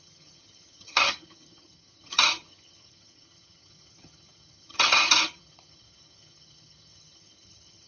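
Wilesco D6 live-steam model engine running with a faint steady hiss. It is broken three times by short, loud bursts of clattery, sizzling noise, the third the longest at about half a second.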